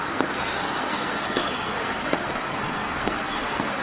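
A pen stylus writing on an interactive display board: a run of short, faint scratchy strokes as a word is handwritten.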